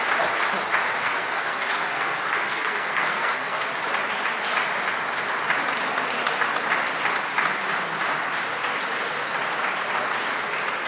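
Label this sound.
applause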